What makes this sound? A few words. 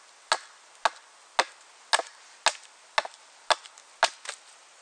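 axe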